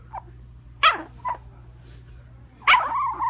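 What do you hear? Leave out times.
A sleeping puppy yipping in its sleep.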